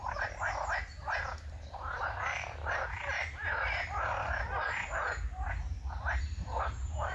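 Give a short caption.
A chorus of many frogs croaking at once, the calls overlapping into a continuous, rising and falling din.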